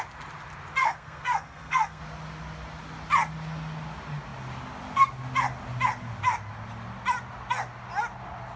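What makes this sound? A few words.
dog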